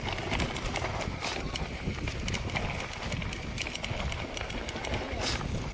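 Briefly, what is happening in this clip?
Mountain bike riding fast over a rough dirt trail: the bike rattles and clatters with many sharp clicks over bumps, mixed with wind rushing on the microphone.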